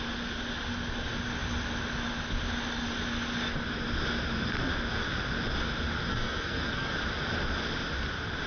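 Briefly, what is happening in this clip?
Yamaha VX 110 jet ski's four-stroke engine running steadily under way, mixed with water spray, hull slap and wind buffeting the mounted camera's microphone.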